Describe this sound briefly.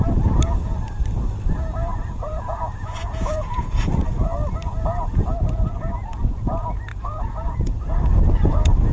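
A flock of snow geese calling, many short overlapping honks.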